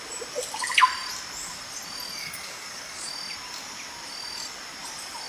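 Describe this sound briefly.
Outdoor ambience of birds calling and insects chirping.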